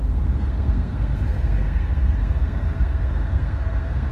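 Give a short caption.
Engine and road noise inside a moving car's cabin: a steady low rumble.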